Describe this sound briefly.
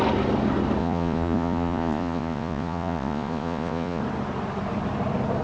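Diesel locomotive engine, the English Electric V12 of a Class 97/3 (rebuilt Class 37), running under power as the engine passes light.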